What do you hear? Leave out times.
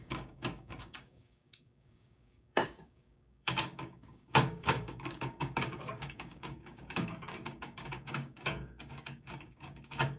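Screwdriver taking out the small Phillips screws that hold a desktop motherboard in its steel chassis: several runs of rapid clicking and scraping as it turns.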